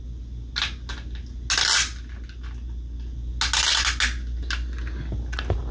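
Hard plastic clicks and two short rattling scrapes, about one and a half and three and a half seconds in, from Beyblade spinning tops and their launchers being handled and readied for launch.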